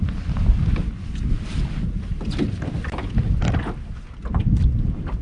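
Wind buffeting the microphone as a low rumble, with scattered light knocks from the boat. Near the start the audio cuts out completely for a fraction of a second, then comes back.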